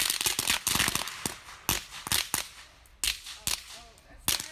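Bonfire crackling with sharp, loud cracks and pops, crowded together in the first second and then coming singly every half second or so.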